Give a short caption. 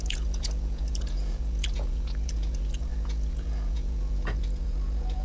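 Close-miked eating sounds: soft chewing and small wet mouth clicks while eating rice, dal and greens by hand, over a steady low hum.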